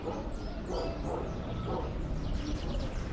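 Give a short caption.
Wind rumbling on the microphone of a camera riding an open chairlift, with many short, high, falling bird chirps throughout.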